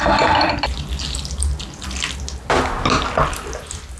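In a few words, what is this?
pouring water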